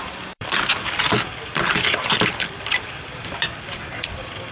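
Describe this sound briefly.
Crab shells being cracked and picked apart by hand while eating: scattered sharp clicks.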